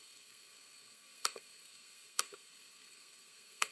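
Three computer mouse clicks, each a sharp press followed closely by a softer release.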